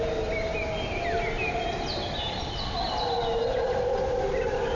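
A chorus of several wolves howling together: long, overlapping howls held and slowly bending in pitch, with short, higher calls above them.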